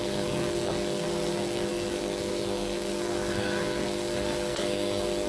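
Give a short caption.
Steady electrical hum made of several fixed tones over a faint hiss.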